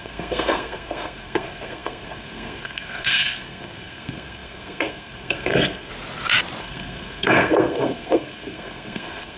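A string of sharp clicks and light knocks, some with a brief hiss after them: a long-nose lighter being clicked and lit over a miniature gas stove burner, and a small ceramic pan being set down on the burner. The loudest clicks come about three, six and a half and seven and a half seconds in.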